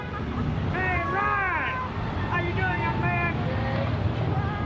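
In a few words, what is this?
car horn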